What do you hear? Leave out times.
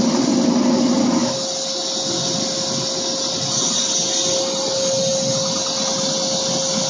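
A small shop vacuum with a hose blows air into the intake of a homemade jet engine, giving a steady motor whine under rushing air.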